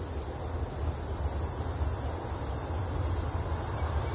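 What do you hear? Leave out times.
Distant rumble of a Boeing 737 MAX 8's CFM LEAP-1B jet engines as the airliner rolls down the runway after landing, slowly growing louder. A steady high hiss runs underneath.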